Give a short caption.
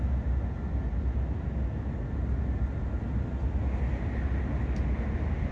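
Tokaido Shinkansen train running, heard from inside the passenger cabin: a steady deep rumble.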